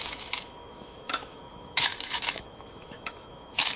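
Go stones clicking sharply onto a wooden Go board as moves are played out, in several short clusters of clicks about a second apart.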